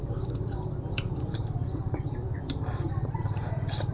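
Scattered sharp clicks and short crunches from people eating food by hand, over a low steady hum.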